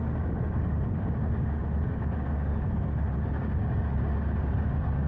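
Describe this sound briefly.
Kawasaki Z H2 motorcycle's supercharged inline-four engine running steadily while riding, an even low engine note with a thin steady whine above it.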